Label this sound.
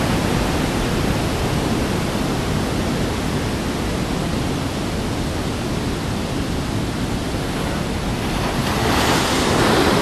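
ocean surf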